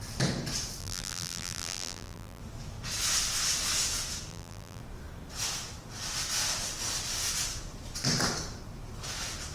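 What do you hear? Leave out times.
Paintbrush strokes on canvas.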